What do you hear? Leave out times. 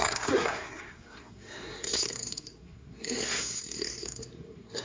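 Spinning reel being cranked in several short spurts.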